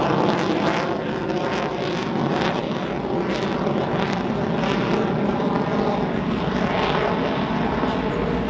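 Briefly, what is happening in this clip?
Loud, continuous jet noise from an F-22 Raptor's two Pratt & Whitney F119 afterburning turbofans as the fighter manoeuvres overhead.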